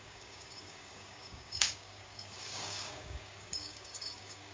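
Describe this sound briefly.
Scattered small jingles and light clicks from a cat playing with a feather wand toy.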